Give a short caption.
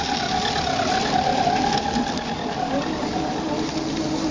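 Electric drive motors and gearing of 1/10-scale Land Rover Defender 90 RC crawlers whining, the pitch wavering up and down with throttle and load as they crawl over dirt, with scattered small clicks and crunches.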